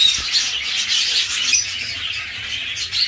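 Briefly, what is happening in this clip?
Many budgerigars chattering and warbling together in a continuous dense chirping.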